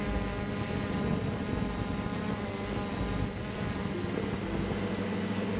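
Cheerson CX-20 quadcopter's brushless motors and propellers whining steadily in flight, as heard from the onboard camera. The pitch shifts slightly a little over two seconds in.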